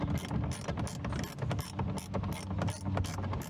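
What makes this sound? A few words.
ratchet wrench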